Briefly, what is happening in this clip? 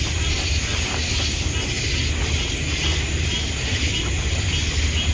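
Night insects chirping steadily in a continuous chorus over a low, steady rumble.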